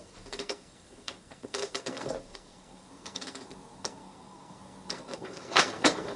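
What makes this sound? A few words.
knocks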